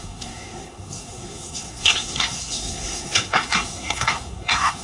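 Silicone pastry brush spreading oil in a glass baking dish: faint, scattered light taps and clicks of the brush against the glass, about eight of them from two seconds in.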